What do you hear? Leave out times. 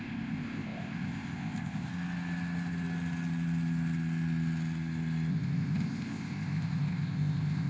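Small propeller plane's engine running as it rolls along the ground, growing steadily louder as it comes nearer, its pitch easing slightly lower.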